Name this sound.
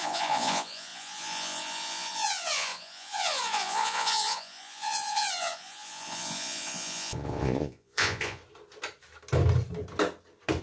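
tail light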